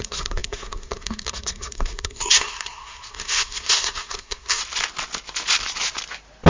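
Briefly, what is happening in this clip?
Used paper sanding discs being gathered and stacked by a gloved hand: a string of short papery rustles, scrapes and light slaps.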